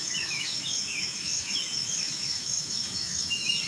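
Crickets chirring steadily, with birds chirping in short bursts over them.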